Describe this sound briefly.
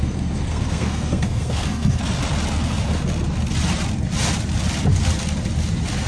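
Wind-driven rain pelting a vehicle's windows and roof, heard from inside the vehicle as a steady rushing hiss.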